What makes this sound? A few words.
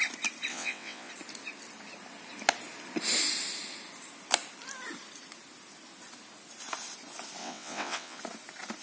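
cat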